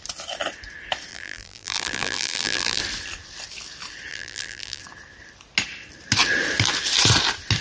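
Gloved hands handling a chunk of chalcopyrite-bearing quartz ore over loose gravel and rock. A scraping, crinkling rustle comes about two seconds in, and a quick run of clicks and crunches of rock on gravel comes near the end.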